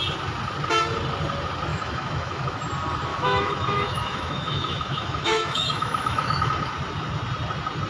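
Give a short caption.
Traffic jam din of idling and crawling buses, trucks and cars, with vehicle horns honking again and again.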